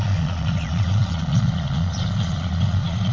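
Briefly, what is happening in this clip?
Massey Ferguson 240 tractor's three-cylinder diesel engine running steadily as it pulls a tillage implement through the soil, with scattered bird calls over it.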